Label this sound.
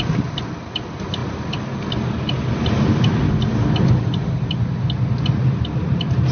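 car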